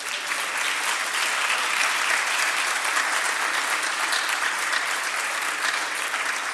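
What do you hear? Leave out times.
Audience applauding.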